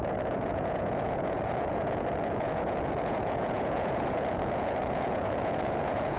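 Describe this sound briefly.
Motorcycle engine running hard at steady high revs at speed, mixed with heavy wind rush on the onboard microphone.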